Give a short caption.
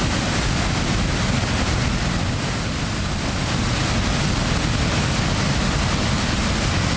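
Flooded waterfall, muddy water pouring over the falls in a steady, deep rushing.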